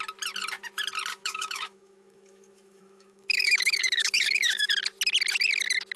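Recorded speech from a test's audio player, sped up several times into fast, high-pitched chatter. It breaks off about two seconds in and starts again after about a second and a half, over a faint steady hum.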